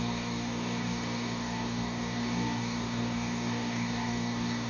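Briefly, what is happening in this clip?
Craftsman 5 hp oil-free air compressor's electric motor and pump running continuously with a steady hum, not cutting out.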